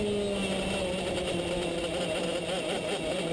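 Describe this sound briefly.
Racing kart's two-stroke engine heard onboard at racing speed, revving up in pitch along the straights and dropping away under braking for the corners, several times over.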